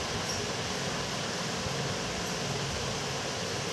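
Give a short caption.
Steady, even hiss with a low hum underneath, like a fan running, and a few faint ticks.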